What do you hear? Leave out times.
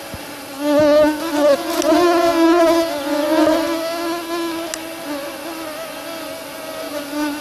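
Mosquitoes whining close to the microphone: a wavering buzzing hum that swells and fades as they fly near.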